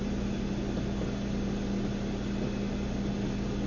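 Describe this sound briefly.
Steady low hum with an even hiss: room tone.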